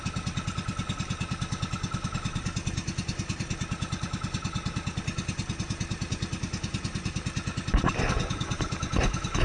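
Engine of a motorized outrigger boat running steadily with a rapid, even pulsing beat. About seven and a half seconds in there is a sharp knock, then some irregular louder bumps over the engine.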